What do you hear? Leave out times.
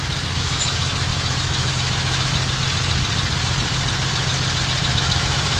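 Dense, noisy passage of a progressive rock band's home recording: a thick wash of sound over held low notes that shift pitch a few times.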